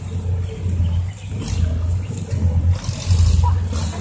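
Low, steady engine rumble of a loaded six-wheel dump truck driving slowly along a dirt road, with a faint hiss over it; the rumble swells near the end.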